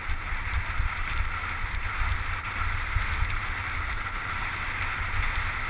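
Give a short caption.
Wind buffeting an action camera's microphone while riding a mountain bike fast downhill, as a deep rumble that rises and falls, over the hiss of tyres rolling on a gravel and dirt trail.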